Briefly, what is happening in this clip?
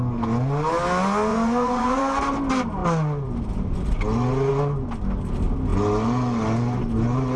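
Volvo car's engine heard from inside the cabin, driven hard, its pitch rising and falling again and again with throttle and gear changes, with scattered short knocks and rattles.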